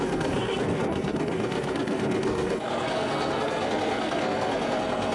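Wooden fishing boat's inboard engine running with a fast, steady chugging, its sound changing about three seconds in as the boat is seen under way.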